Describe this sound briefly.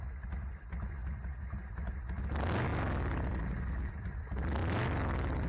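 A Big Dog chopper's 107-cubic-inch V-twin engine idling through chrome exhaust pipes with a loud, lumpy rumble.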